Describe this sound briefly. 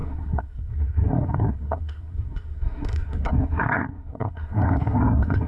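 Wind buffeting a head-mounted camera's microphone.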